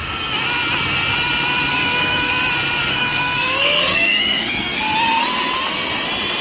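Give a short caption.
Milwaukee brushless cordless drill driving a minibike through a chain and sprocket: its motor whine rises in pitch several times as the bike speeds up.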